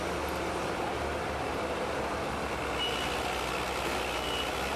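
Steady running machinery with a low hum. A thin high beep tone sounds a little past the middle and lasts about a second and a half.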